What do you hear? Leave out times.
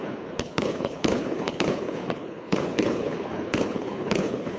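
600-shot, 1-inch fireworks cake firing shot after shot in rapid succession, launches and bursts running together, with two brief lulls.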